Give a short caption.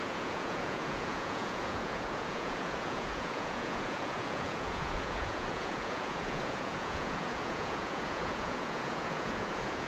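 Shallow rocky stream rushing through whitewater rapids: a steady, unbroken rush of water.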